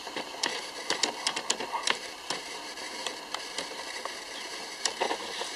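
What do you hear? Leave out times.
Guinea pigs chewing lettuce leaves.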